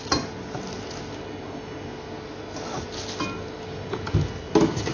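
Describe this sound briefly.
Amboss stainless steel teapot set being handled in its cardboard box: a few scattered light metallic knocks and clinks, with its plastic wrapping rustling.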